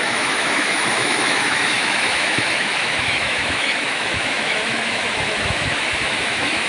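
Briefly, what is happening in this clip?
Small waterfall and the water running out of its rock pool: a steady, even rush of falling and flowing water.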